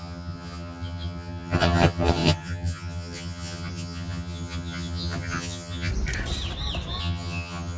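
Small birds chirping in a quick run of short falling notes late on, over a low steady rumble, with a few sharp knocks about two seconds in.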